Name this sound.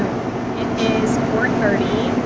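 speech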